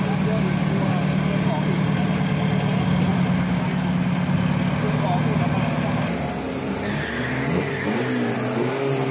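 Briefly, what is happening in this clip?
Race-prepared Isuzu pickup engine running at a steady pitch that steps up and down, amid crowd chatter.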